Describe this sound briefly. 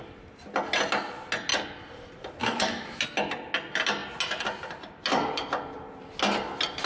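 A 7/8-inch wrench working a nut on a NOx sensor fitting: short, irregular runs of clicks and scrapes with brief pauses between them.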